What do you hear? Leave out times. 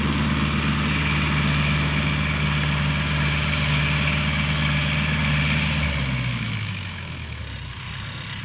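Kubota tractor's diesel engine running steadily while driving a rear rotary tiller through field stubble.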